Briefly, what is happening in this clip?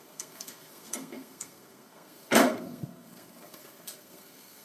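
Scattered metal clicks and clunks of a steel bearing hub being fitted into a lathe tailstock.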